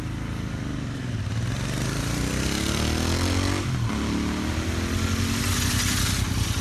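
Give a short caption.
Royal Enfield 650 parallel-twin motorcycles accelerating along the road, the engine note rising in pitch again and again as the bikes pull through the gears. There are several separate runs, with abrupt breaks between them.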